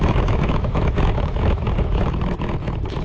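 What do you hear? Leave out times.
Wind buffeting an action camera's microphone on a moving road bike, together with the rattle of the bike rolling over bumpy ground.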